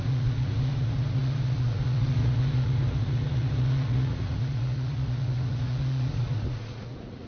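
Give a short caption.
Yamaha 70 hp outboard motor running steadily at speed with a constant drone, over rushing water from the wake and wind.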